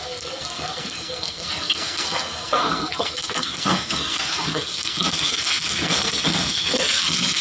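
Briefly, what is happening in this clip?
Chopped aromatics frying in a metal wok over a gas burner, a steady sizzle.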